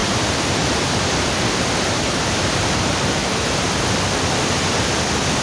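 A waterfall's falling water rushing in a steady, unbroken wash of noise.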